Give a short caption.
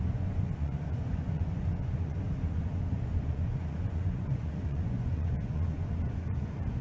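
John Deere S690 combine running steadily while harvesting wheat: a constant low rumble with a faint steady hum above it.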